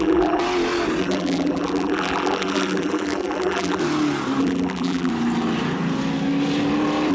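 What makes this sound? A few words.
race car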